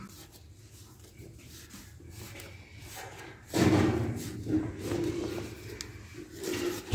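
A hand scraping and crumbling dry, caked mud on the top of a clay stove, with two louder spells about three and a half and six and a half seconds in.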